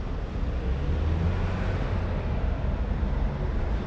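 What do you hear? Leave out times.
Road traffic on a busy city-centre street: cars, taxis and buses passing, engines and tyres.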